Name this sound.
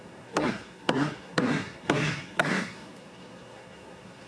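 hammer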